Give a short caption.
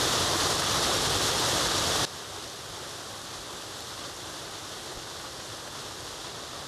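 Monsoon waterfall pouring over rocks into a pool: a steady, loud rush of falling water.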